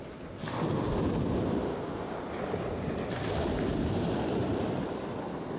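Wind buffeting the microphone over the wash of waves on the shore, growing louder about half a second in.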